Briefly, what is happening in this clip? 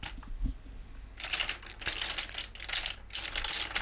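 Hands handling small hard objects.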